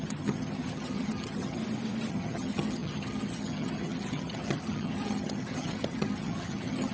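Metal knitting needles clicking against each other, with the light rustle of yarn, as a row is purled; a sharp click every second or two over a steady low hum.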